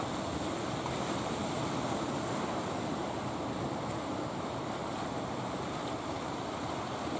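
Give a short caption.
Ocean surf breaking and washing onto a beach, a steady wash of noise with no let-up.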